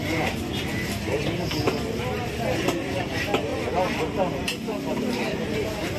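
A heavy knife striking through fish onto a wooden chopping block, sharp knocks roughly once a second, as a small grouper is scored. Background voices run throughout.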